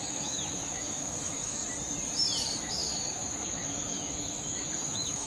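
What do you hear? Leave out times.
Tropical dawn ambience: a steady high-pitched insect drone, with scattered bird chirps and a rooster crowing now and then.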